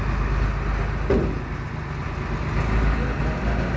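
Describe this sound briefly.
Vehicle engines running steadily while a hydraulic winch on a 6x6 army truck pulls an off-road buggy up out of a gully.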